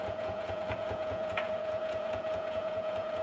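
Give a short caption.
Electric household sewing machine stitching continuously through fabric.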